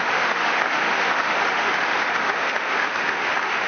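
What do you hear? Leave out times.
Audience applause in a large hall.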